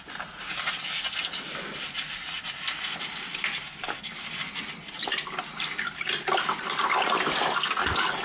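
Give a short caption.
Engine oil dribbling and dripping from a spin-on oil filter being unscrewed by hand into a drain pan.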